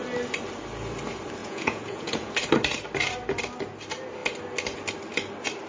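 A wooden spatula stirring and scraping onions and ginger-garlic paste around a non-stick kadai, with rapid knocks and clicks against the pan, thickest in the second half, over a light sizzle of frying. The paste is being fried off so that it loses its raw smell.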